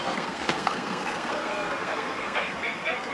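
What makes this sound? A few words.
street ambience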